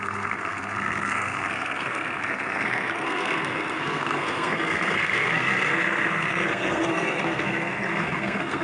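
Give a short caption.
OO gauge model diesel railcar running on the layout's track: a steady mechanical running sound that swells and fades.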